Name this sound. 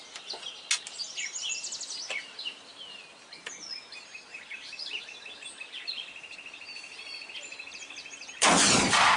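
rifle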